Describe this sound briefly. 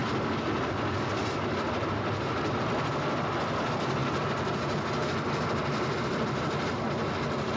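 Norfolk & Western 611 steam-hauled passenger train running along the track, a steady noise of the moving train throughout.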